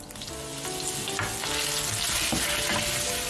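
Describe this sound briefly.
Chopped onions sizzling in butter and olive oil in a stainless steel frying pan.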